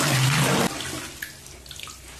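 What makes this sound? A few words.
hand washing clothes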